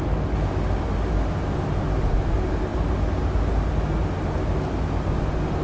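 Steady low rumbling background noise with a faint hum and no speech.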